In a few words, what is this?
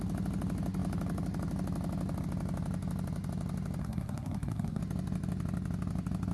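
motorcycle engine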